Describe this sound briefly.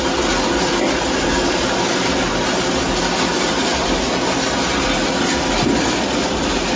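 Two robot vacuums, an iRobot Roomba i7+ and a Shark, running over a dusty carpeted floor: a steady whooshing hiss of suction fans and brushes with a few faint clicks.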